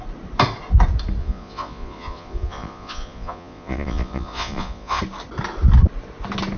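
Santoku knife tapping and knocking on a wooden cutting board as half a garlic clove is pressed and minced, a string of irregular sharp clicks with a few louder knocks. Later the knife scrapes minced garlic into a glass bowl and a spice grinder is turned near the end.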